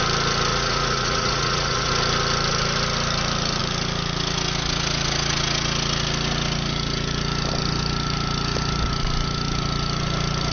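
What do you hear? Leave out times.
Petrol-engined lawn scarifier (verticutter): a few brief sounds.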